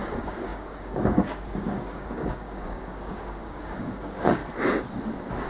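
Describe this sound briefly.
A small dog burrowing under a duvet on a bed.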